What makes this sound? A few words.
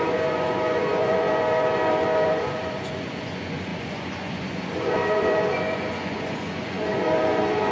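train horn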